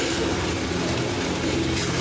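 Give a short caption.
Plastic spatula stirring a thick pumpkin-and-prawn paste in a kadai, with soft scrapes and a few scattered knocks against the pan, over a steady low hum.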